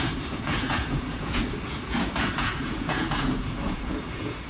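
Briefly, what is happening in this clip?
Freight train's container flat wagons rolling past at speed. The wheels clack in quick pairs over the rail joints as each wagon's wheel sets go by, over a steady rumble of wheels on rail.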